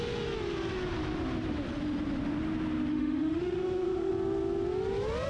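7-inch FPV quadcopter's Emax Eco II 2806.5 motors spinning HQ 7x3.5x3 propellers, a whine of several close pitches over wind rush. The pitch sinks as throttle eases, climbs back a little after the midpoint, and jumps to a brief high peak near the end as the throttle is punched, then drops back.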